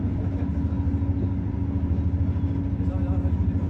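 Steady low rumble and hum inside a passenger train carriage.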